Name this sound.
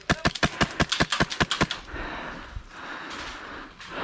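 airsoft rifle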